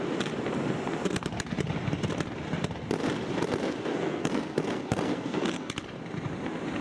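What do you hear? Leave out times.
Firework fountains (gerbs) spraying sparks.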